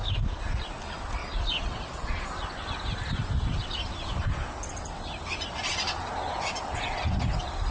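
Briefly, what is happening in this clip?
Small songbirds chirping and calling in quick, scattered notes, with a few harsher calls among them. A few low rumbles come and go.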